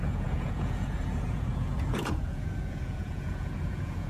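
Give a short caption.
Power rear window sunshade of a BMW Alpina B6 Gran Coupe being run by its small electric motor: a faint motor hum over a low steady background.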